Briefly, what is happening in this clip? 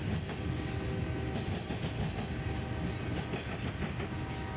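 Freight train of gondolas, covered hoppers and tank cars rolling past at close range. Steel wheels make a steady rumble on the rail, with the clickety-clack of wheels passing over rail joints.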